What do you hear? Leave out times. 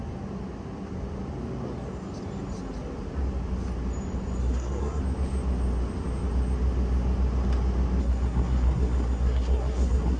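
Inside a city transit bus.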